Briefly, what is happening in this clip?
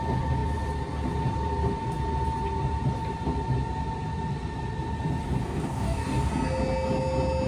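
Kawasaki C151 metro train running, heard from inside the car: a continuous rumble with rapid, regular pounding from flat spots on the wheels.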